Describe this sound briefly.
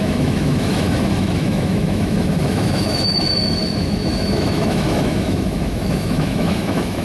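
Freight train of tank cars rolling past, a steady loud rumble with wheels clicking over the rail joints.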